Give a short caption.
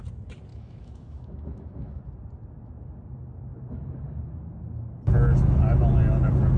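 Cab interior of a 1973 pickup truck cruising at highway speed, about 70 mph.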